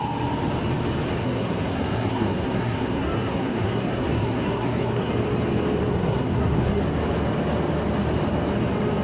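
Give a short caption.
Loud, steady machinery noise of a ship's engine room, where the dual-fuel generator engines of a diesel-electric LNG carrier are running.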